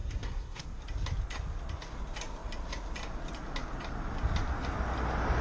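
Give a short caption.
Riding a bicycle with wind buffeting the camera microphone as a low rumble, while the bike and camera mount rattle with irregular clicks over the road surface.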